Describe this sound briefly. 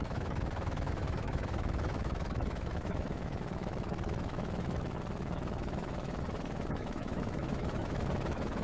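Steady drone of a helicopter's engine and rotors with rushing air noise, unchanging throughout.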